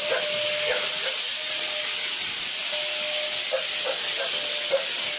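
Electric mosquito fogging machine running steadily while spraying insecticide mist from its hose wand: a loud, even blower hiss with a high whine, and a few short chirps recurring over it.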